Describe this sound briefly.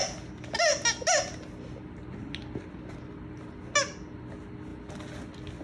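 Squeaker in a fabric turtle chew toy squeaking as a Great Dane chews it.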